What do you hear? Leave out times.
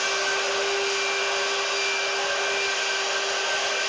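Hot-water carpet extraction machine's vacuum motor running steadily, with a constant whine over a rush of air as the wand draws water and dirt out of the carpet.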